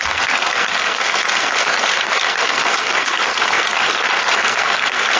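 Audience applauding: a steady, dense clapping from many people.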